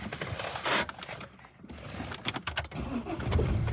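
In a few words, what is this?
car engine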